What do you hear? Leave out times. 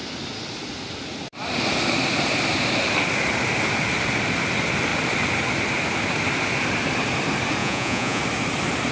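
Swollen stream rushing over a spillway and rocky rapids: a steady, full-range rush of water noise.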